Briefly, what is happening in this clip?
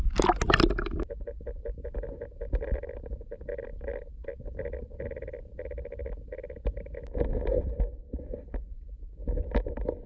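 Muffled underwater sound of pond water around a submerged camera.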